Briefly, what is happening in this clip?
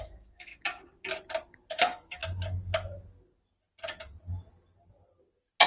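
Metal tools clicking, tapping and clinking against the generator's exhaust and steel heat shield while it is being bolted back on, in irregular sharp knocks, some with a brief metallic ring.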